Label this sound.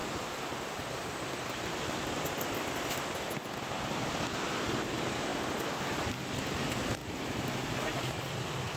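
surf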